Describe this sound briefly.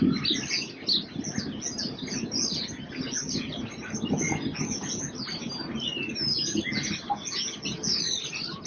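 A dense chorus of small birds chirping, many short high chirps overlapping without a break.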